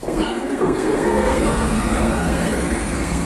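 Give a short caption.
Otis elevator's doors sliding open at the landing.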